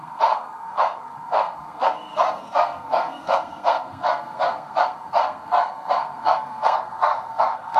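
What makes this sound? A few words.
model train sound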